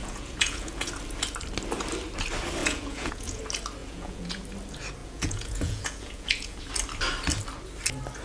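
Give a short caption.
Wet, smacking sounds of eating by hand: fingers squishing rice into curry gravy on a steel plate, and chewing with the mouth open, as many small clicks and crackles throughout.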